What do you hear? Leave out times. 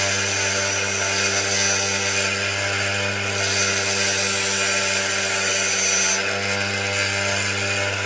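Einhell bench grinder running with a steady motor hum while the metal shaft of a microwave turntable motor is ground on its wheel to narrow the shaft's flat side. The high rasping grind swells and eases in several long stretches as the shaft is pressed to the wheel and eased off.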